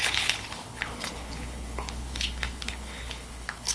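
Crinkling and small crackles of a plastic sauce packet being squeezed out over a foil-wrapped gyro, with a short louder rustle and knock at the start.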